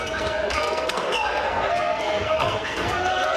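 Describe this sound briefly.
Indoor floorball play in a sports hall: shoes squeaking on the court floor and players calling out, with light clacks of sticks and ball.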